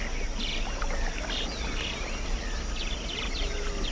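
River ambience around a canoe: a steady wash of water with scattered short, faint bird chirps.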